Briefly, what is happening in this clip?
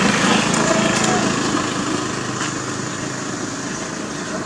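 Steady outdoor background noise with faint distant voices and a few light clicks.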